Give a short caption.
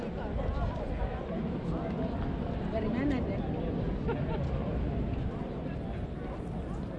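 Voices of passers-by talking in a busy pedestrian square, several people at once, with a few soft footsteps on the paving.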